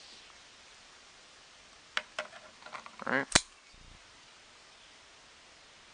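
Kershaw Half Ton folding knife being handled: a few light clicks about two seconds in, then one sharp click as the blade swings open and the liner lock snaps into place, followed by a duller knock.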